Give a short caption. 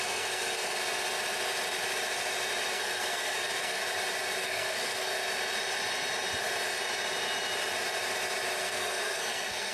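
Rug Doctor carpet cleaning machine's vacuum motor running steadily as its upholstery hand tool is drawn over a car carpet, extracting.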